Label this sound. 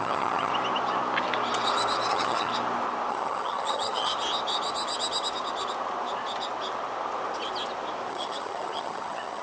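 finch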